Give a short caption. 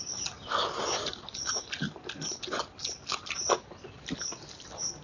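Close mouth and hand sounds of people eating rice and curry by hand: wet chewing, lip smacks and fingers mixing rice on steel plates, in short irregular clicks.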